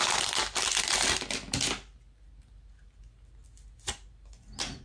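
Clear plastic wrapper crinkling and rustling as it is pulled off a deck of trading cards, stopping about two seconds in. Then two short, faint clicks as the cards are handled.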